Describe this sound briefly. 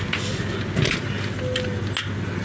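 Scattered metal clinks and taps as a bolt, washer and nut are handled and fitted by hand at a pickup's rear leaf-spring hanger, over a low steady hum.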